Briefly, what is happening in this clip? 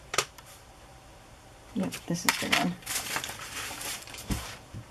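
Sheets of paper and vellum being handled and leafed through on a cutting mat: crisp rustles, flaps and light taps coming in irregular bursts.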